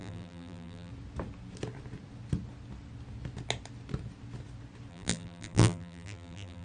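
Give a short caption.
Scattered light clicks and taps of small repair tools, a precision screwdriver and tweezers, against a MacBook Air 2020's case and internals while its USB-C port board is unscrewed and lifted out.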